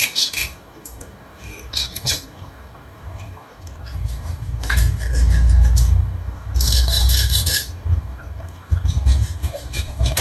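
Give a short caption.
A thin hand tool scraping back and forth on the wire leads of a Lexus LS 430 alternator's stator, cleaning them for soldering.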